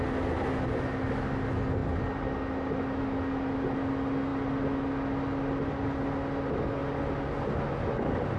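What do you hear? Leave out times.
Cabin sound inside an E131-600 series electric multiple unit motor car running on the line: traction-motor whine whose pitch slowly rises as the train gathers speed, over steady wheel-on-rail noise.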